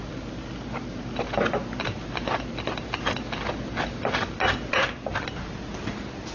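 Metal spoon tapping and scraping against a ceramic plate while spreading sauce over rice cakes: a run of small clicks, with two sharp, loud clicks about four and a half seconds in.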